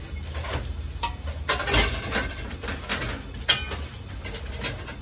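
Long-handled metal ladle scraping and tapping on a large flat steel griddle as minced meat is scooped and pressed, a few short clicks with a sharp one about three and a half seconds in, over a steady low hum.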